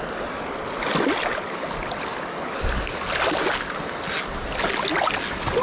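River water rushing steadily, with a few sharp splashes about a second in, around three and a half seconds, and again at the end.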